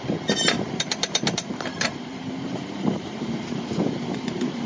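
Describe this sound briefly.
Stick (arc) welder laying short runs on a truck tie rod end.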